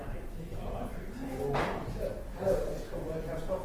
Jacksons of Reading, Reading, UK - Vintage tills before auction
In January 2014, Jacksons of Reading ceased trading and held an auction to sell off all the assets of the family-owned department store. It was a momentous, sad, historic occasion and involved opening the entire building up so that people could see all the items for sale on the evening before the auction. The whole building was opened up in ways it never previously had been, and I was able to record some of the sounds of the old furniture of Jacksons of Reading, such as these old wooden tills with bells inside.